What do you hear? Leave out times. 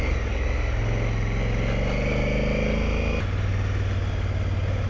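Big adventure motorcycle's engine running steadily while riding a muddy dirt trail, heard from the rider's seat.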